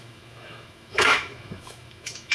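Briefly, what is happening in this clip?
Casino chips and a pair of dice clicking on a felt craps table as the dice are thrown.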